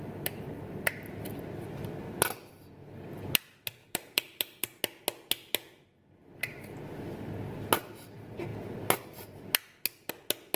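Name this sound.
utensils on bowl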